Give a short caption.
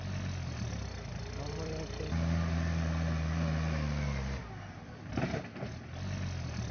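Mahindra 475 DI tractor's four-cylinder diesel engine working hard under the load of a full trailer.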